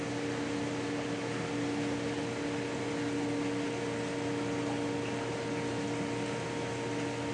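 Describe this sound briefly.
Steady hum of running machinery, with a few constant tones over a bed of hiss, unchanging throughout.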